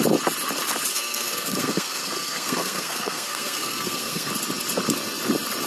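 Hand sanding of a brake caliper piston with 600-grit sandpaper worked around it in circles to take off rust: soft, irregular rubbing and scratching, with a few light handling knocks.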